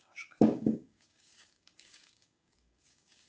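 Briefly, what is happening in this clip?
Disposable plastic gloves rustling and crinkling as hands roll a moist clay mass into balls.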